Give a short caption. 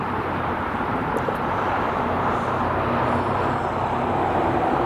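Jet airliner engine noise.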